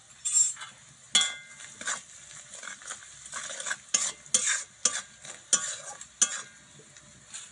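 A spatula stirring and scraping around a metal kadai, with repeated sharp clacks against the pan, some ringing briefly, as onions with turmeric and chilli powder fry in oil with a light sizzle. The strokes thin out near the end.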